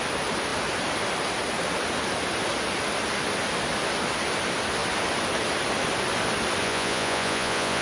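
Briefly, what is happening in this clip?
Heavy rain falling steadily, a dense even hiss.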